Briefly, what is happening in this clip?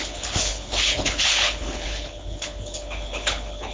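Thin black plastic bag rustling and crackling in uneven flurries as a kitten squirms and scrambles about inside it.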